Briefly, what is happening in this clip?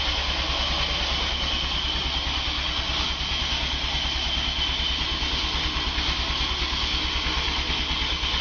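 Large vertical band sawmill running, its blade cutting through a log on the carriage: a steady machine drone with a high whine and hiss over a low hum.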